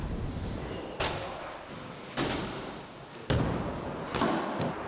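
BMX bike wheels landing and banging on wooden skatepark ramps, four heavy thuds about a second apart, each echoing briefly in a large hall.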